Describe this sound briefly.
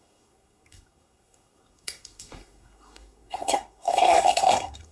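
Smoothie sucked up through a straw from a paper cup: a few small clicks.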